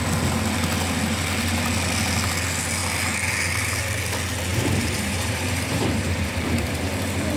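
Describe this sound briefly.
Model train running on the layout track.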